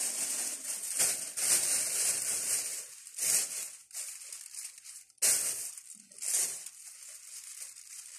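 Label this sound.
plastic bag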